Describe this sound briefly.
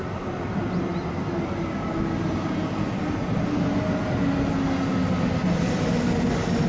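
Kintetsu electric train coming in to stop, its running rumble growing steadily louder. Several humming tones from its motors fall slowly in pitch as it brakes.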